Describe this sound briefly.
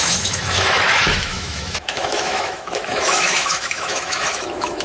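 Dried soybeans and black beans poured from plastic bags into glass mixing bowls.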